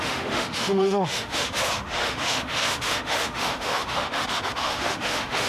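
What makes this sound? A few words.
hand rubbing wood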